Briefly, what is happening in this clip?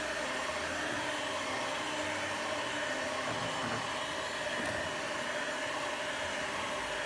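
Electric hand mixer running steadily, its beaters working flour into thick cake batter in a bowl.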